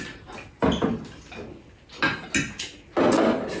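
Forks clinking and scraping on ceramic dinner plates during a meal, a few separate short clinks, with a voice starting near the end.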